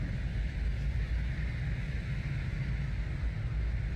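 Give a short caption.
Jet engine noise from a Boeing 777-300ER's GE90 turbofans as the airliner flies away overhead: a steady deep rumble with a hiss above it, slowly fading.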